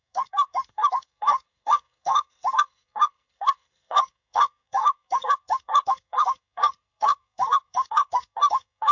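White-breasted waterhen (ruak-ruak) calling: a steady, fast run of short call notes, about three to four a second, many of them in close pairs.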